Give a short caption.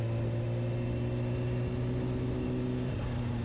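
Sport motorcycle's engine under way, rising in pitch as it accelerates.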